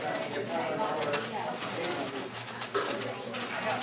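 Indistinct chatter of several voices in a large room, with many quick, irregular clicks from a 4x4 puzzle cube being turned.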